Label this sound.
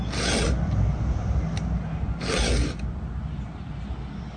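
chainsaw file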